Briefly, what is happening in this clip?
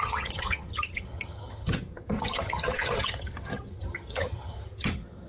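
Water sloshing and splashing in a plastic bowl in a sink as raw chicken feet are rubbed and rinsed by hand, in two busy spells with quieter dripping between, and a few sharp knocks.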